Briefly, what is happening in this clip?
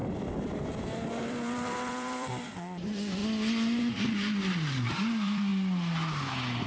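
Rally car engines revving hard as the cars pass one after another, the pitch climbing and falling over and over through gear changes and lifts for corners.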